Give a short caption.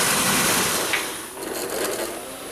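AEG heat pump tumble dryer running in test mode.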